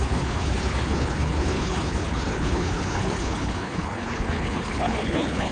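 Steady low rumble of a car engine running close by, over road traffic noise, with faint voices near the end.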